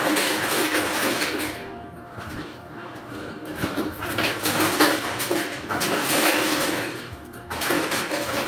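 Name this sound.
ice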